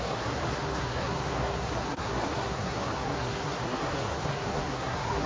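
Waterfall water rushing, a steady even rush of noise with no pitch, broken only by a split-second dropout about two seconds in.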